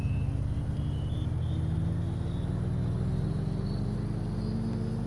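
A low, steady droning hum of several tones whose pitch slowly rises throughout.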